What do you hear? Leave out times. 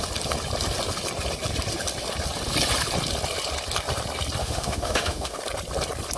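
Quicklime slaking in a plastic tub of water: the mix boiling and sputtering with a dense, steady crackle of bubbling, a sign the lime is still reacting and not yet ready to spread on the pond.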